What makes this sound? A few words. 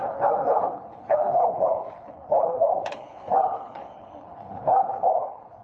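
dog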